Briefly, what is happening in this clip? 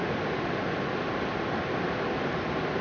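Niagara Falls heard close up in the spray: a loud, steady roar of falling water that does not change.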